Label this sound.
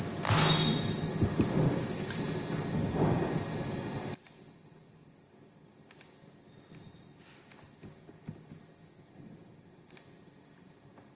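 computer mouse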